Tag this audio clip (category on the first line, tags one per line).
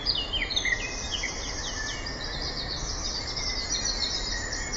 Soundscapes > Nature
soundscape
meadow
raspberry-pi
natural-soundscape
nature
phenological-recording
field-recording
alice-holt-forest